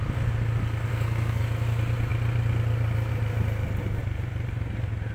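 Vehicle engine running steadily, heard from on board while driving along the road, a constant low hum with road and wind noise.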